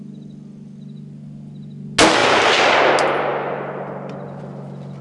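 A single rifle shot from an AR-style scoped rifle about one and a half seconds in, a sighting-in shot, its report echoing and dying away over about two and a half seconds.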